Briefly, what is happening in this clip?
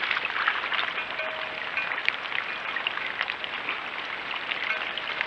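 Light rain pattering on wet leaves and ground: an even hiss dotted with many small drop ticks, with a faint steady high tone underneath.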